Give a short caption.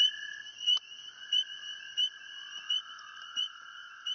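A chorus of frogs calling.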